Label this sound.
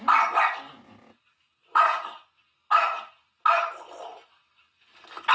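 dog, cats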